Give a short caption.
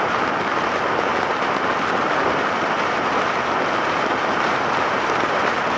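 Steady rush of wind and road noise over the microphone of a camera mounted on a Suzuki SV650S motorcycle riding at speed, with faint thin steady whine tones above it.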